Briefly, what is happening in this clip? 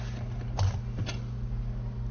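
Scattered light clicks and taps of a small screwdriver and tiny screws against the plastic bottom case of a laptop as its screws are taken out, over a steady low hum.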